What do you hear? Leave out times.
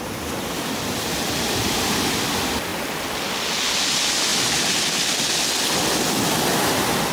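Sea waves breaking and washing up over a pebble beach.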